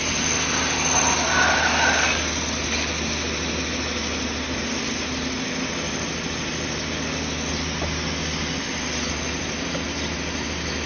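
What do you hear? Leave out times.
Oil-transfer pump running to feed a metered dispensing gun filling a Caterpillar generator engine, with a steady high whine over a low hum.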